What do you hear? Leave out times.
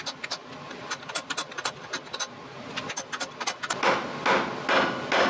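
Hammer striking the steel cap end of a CAT 225 excavator's boom hydraulic cylinder, knocking the cap loose.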